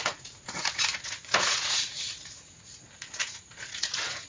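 Plastic packaging crinkling in several irregular bursts as a white plastic courier mailer and the clear plastic bag around a pair of work pants are handled and pulled apart.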